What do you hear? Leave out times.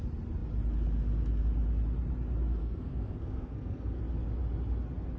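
Steady low rumble of road and engine noise heard from inside a moving car's cabin.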